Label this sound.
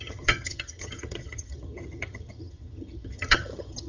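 tools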